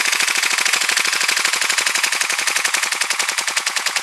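WE-Tech SCAR gas blowback airsoft rifle firing one long full-auto burst: a fast, even string of sharp shots.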